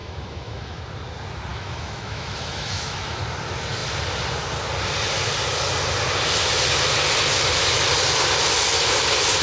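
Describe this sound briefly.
Airbus A330-300's twin Rolls-Royce Trent 700 turbofan engines running at low power as the airliner rolls out after landing and comes nearer.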